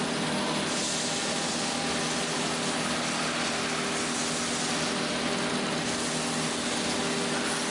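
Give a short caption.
CNC router spindle running steadily while its bit cuts into a wooden board, a constant machine hum with a cutting hiss that swells and fades as the bit works.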